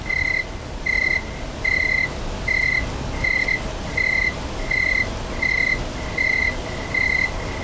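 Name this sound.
cricket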